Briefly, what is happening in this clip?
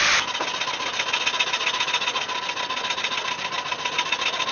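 Angle grinder with a flap disc grinding the steel knife blade.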